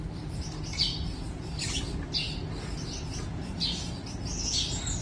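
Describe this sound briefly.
Small birds chirping.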